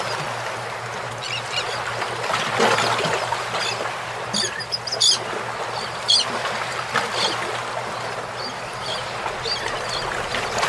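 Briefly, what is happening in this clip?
Pencil scratching short fur strokes on paper.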